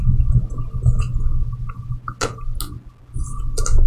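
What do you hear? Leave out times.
Trading cards and a clear plastic pack wrapper handled with gloved hands: scattered sharp clicks and handling noises over a low steady hum.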